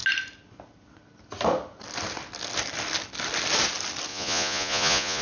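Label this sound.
plastic bag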